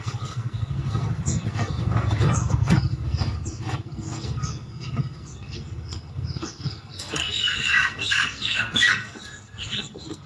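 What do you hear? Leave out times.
Hands working a twin-tub washing machine's plastic drain valve loose: scattered small clicks and rattles of plastic.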